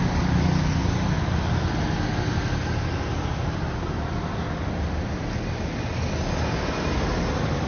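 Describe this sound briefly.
Steady road traffic noise with a low engine hum.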